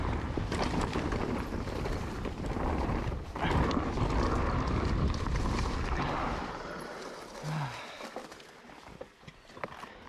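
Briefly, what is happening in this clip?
GT Force Carbon Elite mountain bike riding fast over forest singletrack: tyre and trail rumble with wind on the camera microphone, broken by sharp knocks and rattles as it hits roots and bumps.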